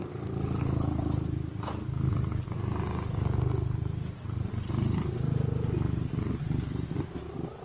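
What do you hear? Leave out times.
A kitten purring steadily, the rumble swelling and easing in waves with its breathing.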